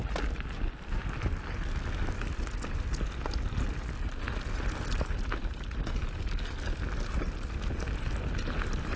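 Mountain bike rolling fast down a gravel trail: heavy wind rumble on the action camera's microphone, with tyres crunching over loose gravel and frequent small clicks and knocks from the bike rattling over the stones.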